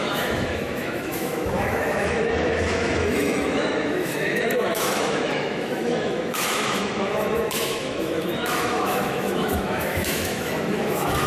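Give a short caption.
Badminton rackets striking a shuttlecock: a few sharp cracks.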